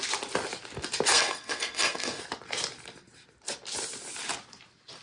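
Crinkling and rustling of a translucent sleeve being handled and opened, with irregular crackles, the sharpest about a second in, and a longer rustle around three and a half seconds in as the sticker sheet inside comes out.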